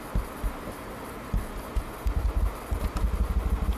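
Muffled thuds of typing on a computer keyboard, heard as a few scattered knocks and then a quick run of about eight to ten a second from about two seconds in.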